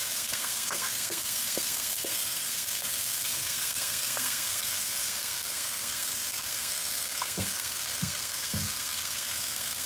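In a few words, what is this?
frying food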